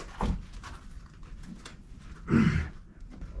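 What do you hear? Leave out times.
A man breathing heavily.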